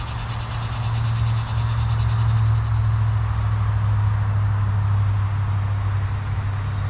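Low, steady engine rumble, like a vehicle running nearby, swelling about half a second in and then holding. Insects chirr high above it until about halfway through.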